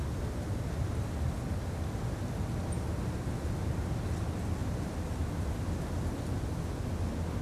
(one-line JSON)
{"title": "Glendale Ln, Beaufort, SC, USA - Glendale Lane - Marsh", "date": "2021-12-27 15:30:00", "description": "Recording in the marsh surrounding a street in Beaufort, South Carolina. The area is very quiet, although some sounds from a nearby road do leak into the recording. There was a moderate breeze, and wind chimes can be heard to the right. Birds and wildlife were also picked up. The mics were suspended from a tree branch with a coat hanger. A low cut was used on the recorder.\n[Tascam Dr-100mkiii & Primo EM-272 omni mics]", "latitude": "32.41", "longitude": "-80.70", "altitude": "11", "timezone": "America/New_York"}